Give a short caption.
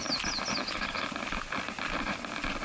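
Footsteps on a gravel path while walking.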